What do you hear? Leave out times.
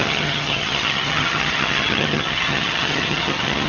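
Train of coaches hauled by LNER A1 Pacific 60163 Tornado rolling past, wheels clicking over rail joints.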